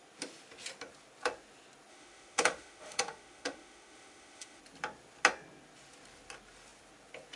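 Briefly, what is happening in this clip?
Irregular sharp clicks and taps of a screwdriver driving long screws through a small plastic computer cooling fan into a metal heatsink, with a couple of short scrapes.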